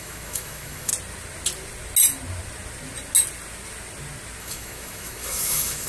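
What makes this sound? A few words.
spoon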